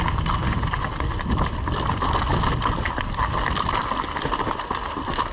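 Mountain bike rolling over a rocky gravel trail: tyres crunching on loose stones, with the bike rattling in many quick clicks, over a steady low rumble of wind on the microphone.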